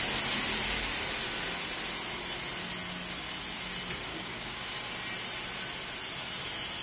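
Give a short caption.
Steady rain falling.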